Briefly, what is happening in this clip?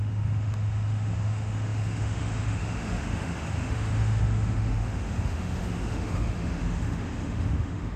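Road traffic.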